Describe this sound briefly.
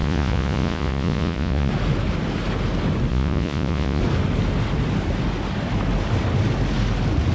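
Steady rush of seawater churning past a moving boat's hull, with wind buffeting the microphone.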